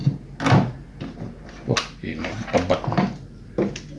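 A few separate clicks and knocks from a TV circuit board being handled on a workbench, the sharpest about two seconds in.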